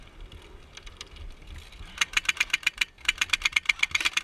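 M4-style airsoft rifle firing two rapid bursts of sharp clicks, about ten shots a second, starting about two seconds in.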